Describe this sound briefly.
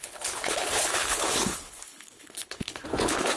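A person trudging through deep snow: crunching and rustling footsteps that come in three long surges with quieter pauses between.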